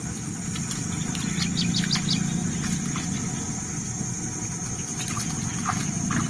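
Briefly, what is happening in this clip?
Outdoor ambience: birds chirping in several short quick runs over a steady high-pitched whine and a low rumble.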